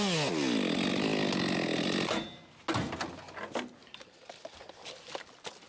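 A Stihl chainsaw revs up and back down once, then runs at steady throttle cutting through a log, and cuts off suddenly about two seconds in. A sharp knock follows, then faint scattered footsteps and rustling on a leaf-covered forest floor.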